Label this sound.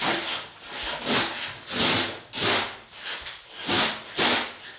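tearing covering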